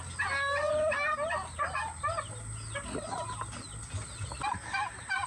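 Poultry, chickens and turkeys, clucking and calling: a steady run of short, overlapping calls throughout.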